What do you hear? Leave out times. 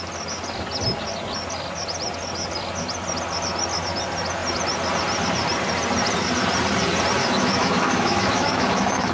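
UH-60 Black Hawk helicopter lifting off, its twin turboshaft engines and rotor growing steadily louder as it climbs into a low hover. Birds chirp rapidly over it.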